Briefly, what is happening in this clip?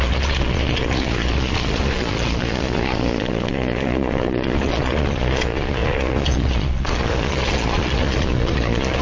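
Wind buffeting the microphone and knobby tyres rolling over a dirt trail on a fast mountain-bike descent: a loud, steady rumble that eases off briefly several times.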